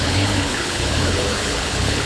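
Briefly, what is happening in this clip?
Steam locomotive No.70000 'Britannia', a BR Standard Class 7 Pacific, approaching slowly.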